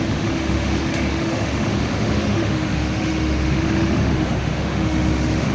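Loaded dump truck's diesel engine running steadily at low speed as it drives over soft dirt fill, a continuous drone with a low rumble. A brief tick about half a second in.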